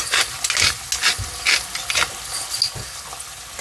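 A hand-twisted pepper grinder cracking peppercorns: a run of dry, irregular crackling clicks that thins out and goes quiet near the end.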